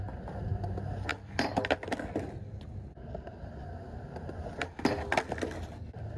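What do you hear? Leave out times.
Skateboard at a concrete skatepark: urethane wheels rolling, with a string of sharp cracks and clacks from the tail popping, the trucks grinding and sliding on a metal flat bar, and the board landing on concrete, over many attempts.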